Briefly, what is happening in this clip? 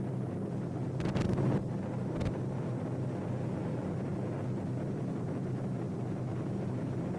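A steady low droning roar on an old film soundtrack.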